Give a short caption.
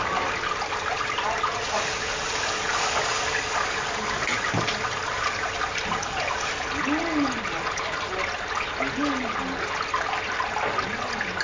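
Steady hissing of a gas-fired 800-degree top-heat grill (Beefmaker Pro) with steaks cooking under its burner.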